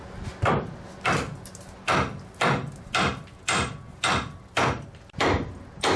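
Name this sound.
hammer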